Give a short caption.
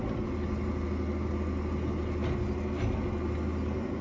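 Cat 305.5 mini excavator's diesel engine and hydraulics running steadily under work, with a few sharp knocks as the bucket digs and rakes through ground and brush.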